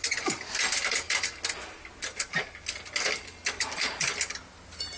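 Hand work under a pickup truck's front end: irregular sharp clicks and light knocks, several a second, with a few short squeaks falling in pitch.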